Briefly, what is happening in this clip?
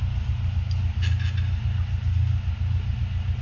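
Steady low rumble with a couple of sharp clicks as a blue splice connector is squeezed shut with pliers onto a turn-signal wire.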